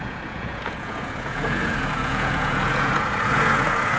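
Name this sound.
car engine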